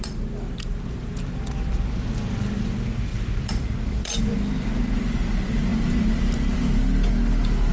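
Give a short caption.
Metal spoon clinking and scraping against a glass plate and a plastic bowl while scooping rice and fish.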